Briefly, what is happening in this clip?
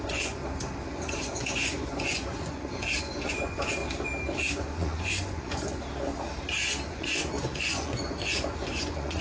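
Hand-held Y-peeler scraping the skin off a raw potato in repeated short strokes.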